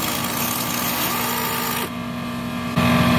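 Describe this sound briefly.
Shop tool noise at a truck steering knuckle: a power tool runs in stretches with short pauses.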